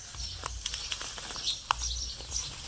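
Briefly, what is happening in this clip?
Plastic bottle and soil being handled as a guava cutting's root ball is worked out of it: scattered sharp clicks and crackles.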